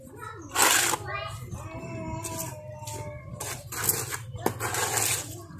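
Hand trowel scraping over freshly poured wet concrete in short strokes while the slab is smoothed. A high, drawn-out call is heard in the middle.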